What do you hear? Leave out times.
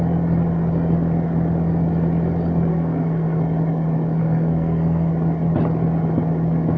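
Snowmobile engine running at a steady cruising speed, with a constant drone and scattered light ticks and knocks from the ride over packed snow.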